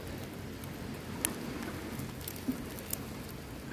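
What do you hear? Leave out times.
Small wood fire crackling, with scattered sharp pops over a faint steady hiss as fish roast on bamboo skewers over it.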